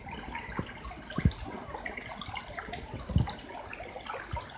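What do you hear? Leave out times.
Shallow stream trickling steadily over a stony bed. A few short, low thumps stand out above it.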